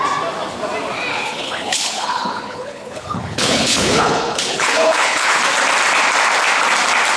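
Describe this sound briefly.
A kendo bout: bamboo shinai clacking together in sharp strikes, the fighters' kiai shouts, and thuds on the wooden floor.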